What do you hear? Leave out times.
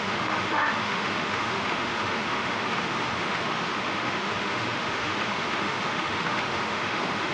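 Pot of water with farfalle pasta at a rolling boil.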